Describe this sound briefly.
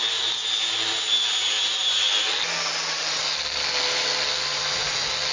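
Angle grinder with a sanding disc on a rubber backing pad grinding rust off a steel meat cleaver blade: a steady high whine over the rasp of abrasive on metal.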